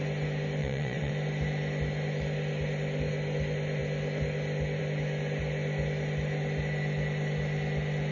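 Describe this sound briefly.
Candy front-loading washing machine running a bleaching wash: a steady mechanical hum with some low, uneven rumble from the drum and water.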